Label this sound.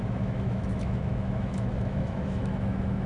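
machinery hum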